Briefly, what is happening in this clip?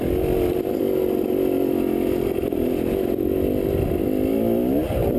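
Dirt bike engine being ridden on a rough single-track trail, its pitch rising and falling over and over as the throttle is worked through the turns and bumps.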